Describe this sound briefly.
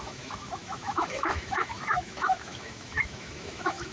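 Mallard ducks quacking on the water. A few soft calls come first.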